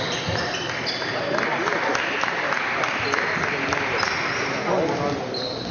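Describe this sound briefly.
Table tennis balls clicking irregularly off bats and tables during rallies, over a murmur of voices in the hall, with a few short high squeaks.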